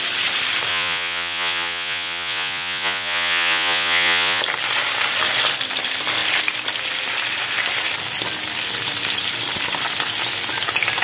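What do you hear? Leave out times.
Pieces of Caspian kutum fish sizzling steadily as they fry in hot vegetable oil in a nonstick frying pan.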